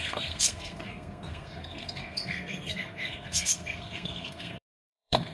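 A dog eating dry kibble from a stainless steel bowl: irregular crisp crunching and clicks of kibble against the metal, with the sound cutting out for half a second about four and a half seconds in.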